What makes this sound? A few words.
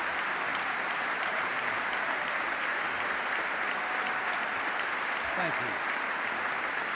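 applause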